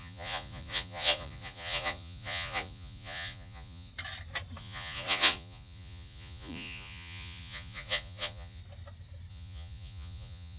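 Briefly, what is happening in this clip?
Irregular metallic clicks and clinks from a wrench working the mounting nuts and bolts of a Sumo Spring on the chassis, some in quick runs, over a steady low hum.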